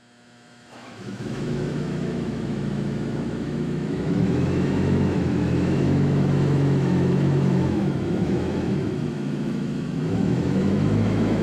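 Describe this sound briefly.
Caterpillar propane forklift's engine running while it is driven, its speed rising and falling with the throttle.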